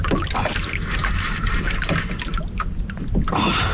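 Sea water lapping and slapping irregularly against the hull and outriggers of a small outrigger boat.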